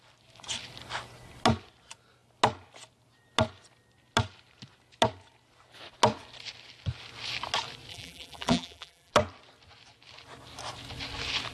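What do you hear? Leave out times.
A TOPS Knives El Chete, a quarter-inch-thick 1095 high-carbon steel cleaver, chopping into a log.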